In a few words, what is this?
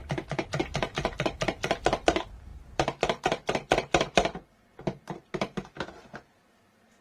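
spoon stirring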